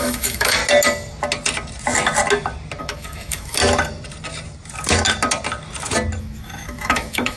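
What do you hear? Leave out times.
Steel wrench clicking and scraping on a bolt on a ride-on power trowel's blade arm as the bolt is run up in short strokes.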